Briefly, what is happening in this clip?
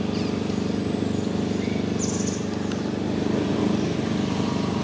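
A steady, low engine hum runs throughout.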